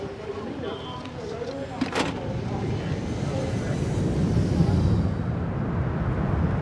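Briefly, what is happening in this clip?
Busy street ambience with faint murmured voices and traffic.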